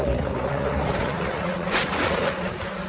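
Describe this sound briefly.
A vehicle engine runs under way.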